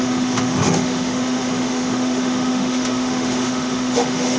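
Steady mechanical hum of shop equipment with a constant low drone, and a few light clinks of metal parts being handled about a second in and again near four seconds.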